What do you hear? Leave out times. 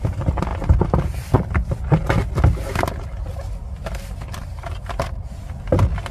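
Items being handled in a wooden storage crate: scattered knocks and clatter.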